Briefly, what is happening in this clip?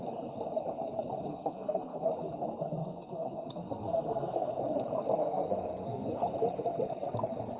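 Muffled, continuous underwater bubbling and water noise, as picked up by a camera underwater during a scuba dive.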